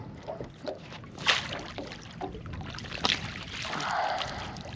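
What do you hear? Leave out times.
A squid being netted over the side of a small boat: water splashing and sloshing, with a scatter of sharp knocks and clicks as the landing net and rod are handled.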